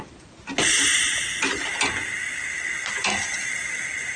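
DC TIG welding arc on stainless steel, struck by lift-arc ignition: a few faint ticks as the tungsten electrode touches the workpiece, then, just under a second in, the arc catches and runs as a steady hiss with a faint high tone, broken by a few sharp clicks.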